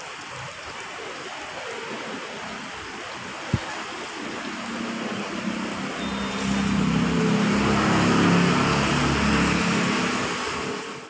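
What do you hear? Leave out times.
Steady hiss of rain falling.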